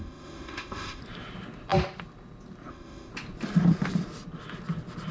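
Small handling noises of parts being fitted as an upper radiator hose and its clamps are worked onto an engine: one sharp click about one and a half seconds in, then a few smaller knocks and rustles.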